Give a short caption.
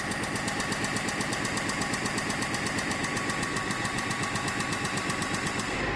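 A Volvo mini excavator's diesel engine runs steadily.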